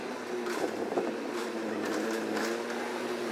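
Forklift running with a steady motor hum while it moves a load of stacked plastic crates, with a few sharp clatters of crates about a half to one and a half seconds in.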